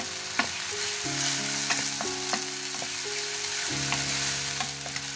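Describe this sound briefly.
Curry ingredients sizzling in hot oil in a cooking pan, stirred with a utensil that clicks against the pan now and then.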